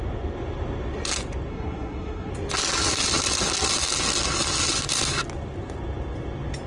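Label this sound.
arc welder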